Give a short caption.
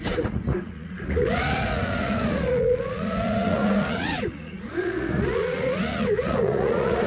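Brushless motors and propellers of a 5-inch FPV quadcopter (iFlight Nazgul Evoque F5) whining, heard from the drone's onboard camera.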